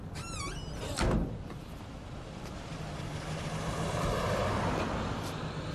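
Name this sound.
truck door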